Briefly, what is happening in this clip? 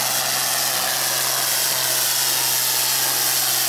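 Fiat 1880 tractor's diesel engine running flat out under heavy load as it drags the pulling sled down the track, a loud, steady drone that holds all the way to a full pull.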